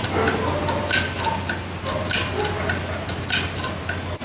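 2.5-inch Toshiba laptop hard drive spinning with a low steady hum, its read arm giving faint sharp clicks at an even pace, about one every 1.2 seconds. The clicking is a sign of the fault: the head is scratching the platter surface after a home platter swap that left dirt on the disc.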